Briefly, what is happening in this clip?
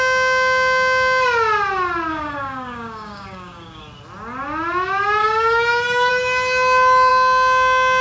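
Vixen Horns siren on test, winding up and down in a slow cycle.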